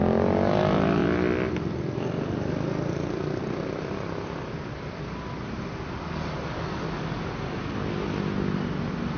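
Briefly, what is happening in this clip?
City street traffic of motorcycles and buses heard from a moving vehicle: a steady rumble of engines and tyres.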